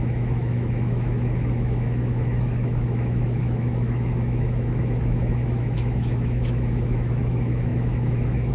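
Steady low hum with an even faint hiss underneath, unchanging throughout, with a few faint light ticks about six seconds in.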